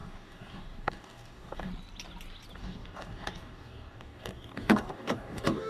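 Scattered light taps and drips in steady rain beside a parked Mercedes SUV. Near the end comes a sharp click as the car's door handle is pulled and the door unlatches.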